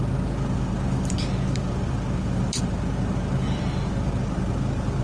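Steady low hum inside a car, with one sharp click about two and a half seconds in.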